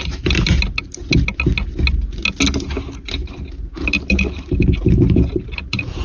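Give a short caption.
Irregular clicks, knocks and scrapes as a Teamgee H5 electric skateboard hub motor is forced onto its truck axle by hand, a tight fit without grease.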